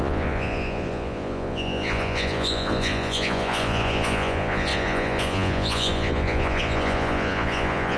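Table tennis rally: the ball clicks sharply off the bats and the table in a quick, irregular series, starting about two seconds in.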